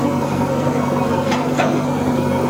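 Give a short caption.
Diesel engines of a JCB 3DX backhoe loader and a farm tractor running steadily at low revs, a constant drone.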